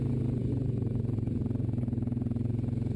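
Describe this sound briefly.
Honda Rancher 420 ATV's single-cylinder four-stroke engine running while riding, its pitch rising and falling as the throttle is worked.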